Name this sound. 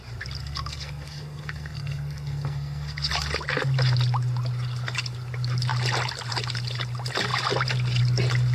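water splashing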